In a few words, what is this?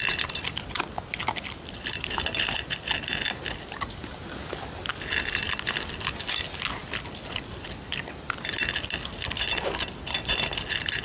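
dog chewing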